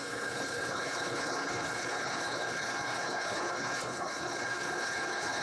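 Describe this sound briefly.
Hanchett VR Series knife grinder running, its grinding-wheel motor and hydraulic drive making a steady whine as the grinding head strokes down the length of the table.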